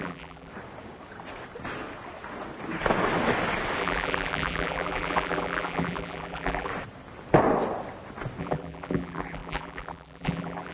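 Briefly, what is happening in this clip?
Rough sea washing over a submarine's deck in loud surges of rushing water and storm noise, with a few sharp knocks and cracks in the quieter spells between them.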